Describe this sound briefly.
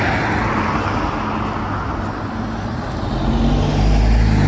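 Road traffic passing close by.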